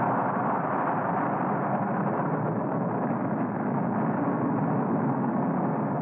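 Steady, even roaring rumble of a nuclear bomb test explosion on an old film soundtrack, thin and muffled, with no deep bass.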